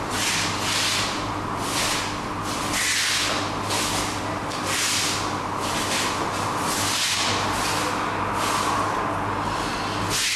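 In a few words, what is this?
sword swish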